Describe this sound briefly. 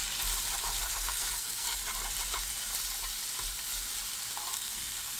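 Sliced pork sizzling in a small pan over a gas stove, stirred with chopsticks that click against the pan now and then.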